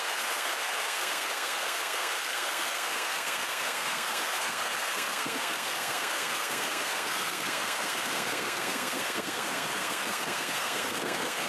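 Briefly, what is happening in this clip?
Stream water spilling over a low rock ledge in a small cascade: a steady splashing rush of running water.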